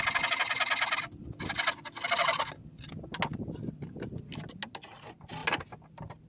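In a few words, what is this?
handsaw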